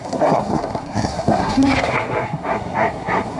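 Live decoy duck quacking in a rapid, evenly spaced series of about three quacks a second, starting about halfway through. A few sharp knocks come before it.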